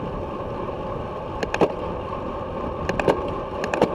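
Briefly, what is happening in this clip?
Wind rushing over the microphone of a camera on a road bicycle riding at race speed, with road and tyre rumble underneath.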